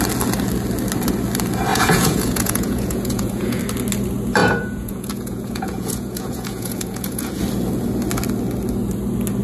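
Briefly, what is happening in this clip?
Pancakes sizzling in a hot frying pan.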